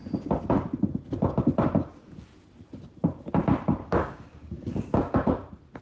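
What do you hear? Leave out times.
Cardboard box being handled close to the microphone and worked open with one hand: a string of irregular knocks, thumps and scrapes.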